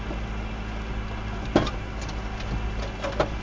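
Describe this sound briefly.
Off-road 4x4 engine running slowly in a low gear, its pitch rising and falling as it crawls along a rutted, muddy track, heard from inside the vehicle. Several sharp knocks come from the vehicle bumping over the ruts.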